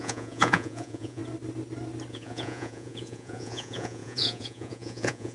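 Newly hatched chicks peeping faintly with short, scattered high chirps, over light rustling and a steady low hum.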